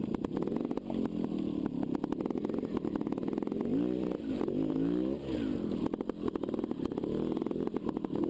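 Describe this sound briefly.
Trials motorcycle engine running at low revs and being blipped up and down repeatedly as the bike picks its way over rocks, with knocks and rattles from the bike throughout.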